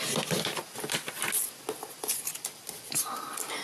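Paper trimmer's scoring blade being slid down its rail over cardstock, a scattered run of small clicks and light scrapes. The light grey blade scores a crease rather than cutting.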